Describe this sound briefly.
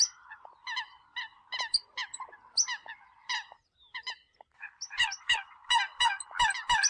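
A flock of Eurasian coots calling: many short calls overlapping in quick succession.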